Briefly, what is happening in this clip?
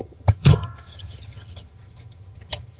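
Small spring-powered plastic toy dart gun being handled and cocked: scraping and clicking of plastic parts.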